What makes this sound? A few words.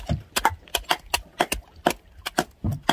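knocking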